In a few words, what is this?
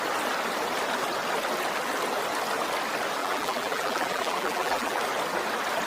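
river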